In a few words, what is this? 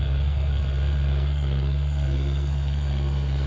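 tractor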